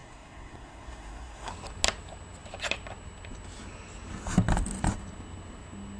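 Light clicks and rattles of a fingerboard being handled and turned over: a sharp click about one and a half seconds in, another about a second later, then a quick cluster of clatters past the middle, over faint hiss.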